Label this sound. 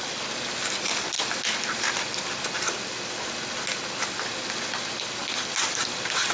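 battery disassembly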